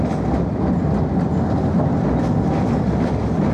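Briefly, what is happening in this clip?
Old two-axle tram running along street track, heard from inside the car: a steady rumble of wheels and running gear with scattered clicks and knocks.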